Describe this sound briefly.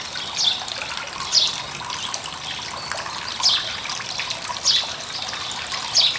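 Water trickling and splashing down the tiers of a garden fountain, a steady rush.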